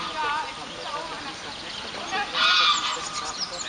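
Two loud honking animal calls, one right at the start and the second at about two and a half seconds, over faint background voices.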